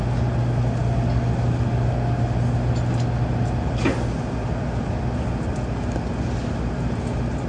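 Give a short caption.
Tokaido Shinkansen train running at speed, heard from inside the passenger cabin: a steady low hum and rumble.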